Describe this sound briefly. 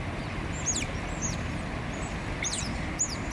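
Steady low rumble of road traffic.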